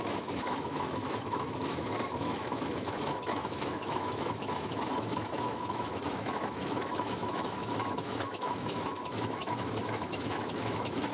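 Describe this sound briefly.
1912 Marshall steam traction engine running under way. Its steam exhaust hisses and puffs over the clatter of its working parts, with a steady high whine.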